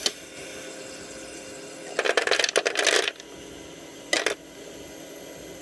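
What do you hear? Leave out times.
Magic Chef countertop ice maker going through its harvest cycle.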